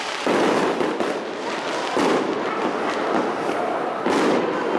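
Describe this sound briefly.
Fireworks display: a continuous, irregular barrage of bangs and crackling bursts.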